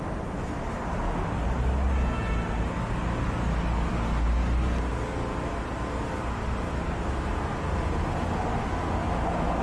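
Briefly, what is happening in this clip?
City street traffic: a steady wash of passing cars and engines.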